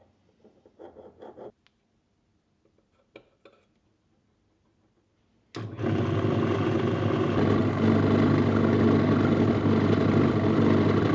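A few faint taps and handling sounds, then a drill press starts up suddenly about five and a half seconds in and runs steadily as its bit drills into a stainless steel plate clamped in a vise.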